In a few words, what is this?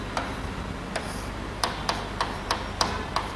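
clicks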